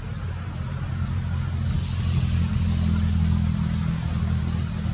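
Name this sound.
vehicle engine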